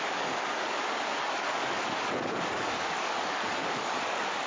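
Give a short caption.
Steady rushing of river rapids, with hot-spring runoff cascading down the bank into the river, under some wind on the microphone.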